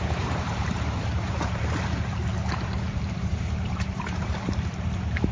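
Seawater trickling and lapping among shoreline rocks over a steady low rumble, with scattered small clicks and ticks.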